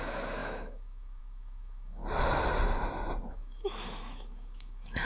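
A woman breathing slowly and deeply, close to the microphone, as a paced breathing exercise: a soft breath at the start, then a longer, louder one about two seconds in. A few faint mouth clicks follow near the end.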